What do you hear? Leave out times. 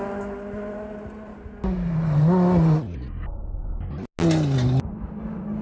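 Rally car engines at full throttle on gravel stages, in several short spliced passes: the engine notes fall away as cars go by, and rise and dip with the throttle and gear changes.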